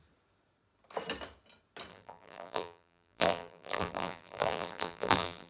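Hand tools being rummaged through and lifted out of a tool box: a run of clattering knocks and rattles with some metallic clinks, starting about a second in and stopping shortly before the end.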